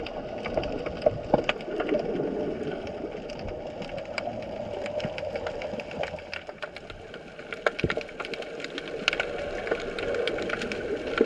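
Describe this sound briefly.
Underwater sound picked up by a GoPro lowered beneath a fishing pier: a dense, irregular crackle of short clicks over a steady hum.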